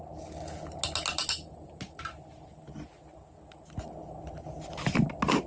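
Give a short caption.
Small hard plastic toy cases being handled and opened: scattered clicks and snaps of plastic, with several short bursts of rapid crackling clicks.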